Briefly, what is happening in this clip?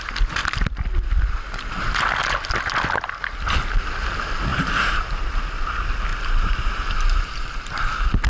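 Heavy surf breaking over shoreline rocks and washing through them: a continuous rush of churning water with a deep rumble, broken by frequent short knocks and thumps.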